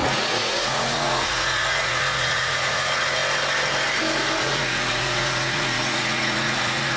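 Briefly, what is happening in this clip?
Corded jigsaw cutting through the sheet-metal panel of a van's sliding door.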